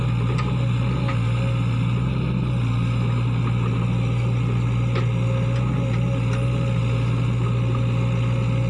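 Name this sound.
excavator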